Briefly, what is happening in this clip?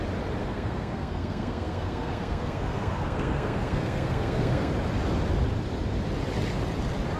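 Ocean surf breaking and washing over a rock ledge, a steady rushing wash, with wind rumbling on the microphone.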